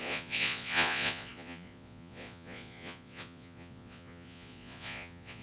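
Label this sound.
chip bag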